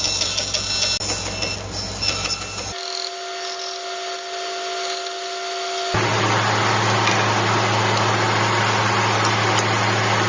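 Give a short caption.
Bandsaw running and cutting small pieces of wood, the sound changing abruptly several times between steadier and noisier stretches.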